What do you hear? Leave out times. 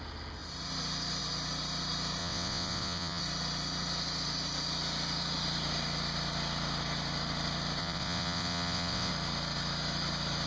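Gasoline engine of a TimberGriz portable band sawmill running steadily, driving the band blade through red cedar.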